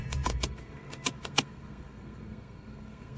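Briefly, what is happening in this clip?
Computer mouse clicks, single and in quick groups.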